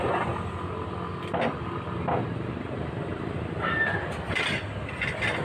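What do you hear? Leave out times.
Scrap metal being handled: a few sharp knocks and clinks.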